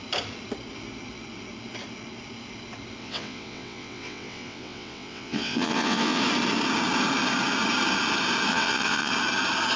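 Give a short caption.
A few light knocks.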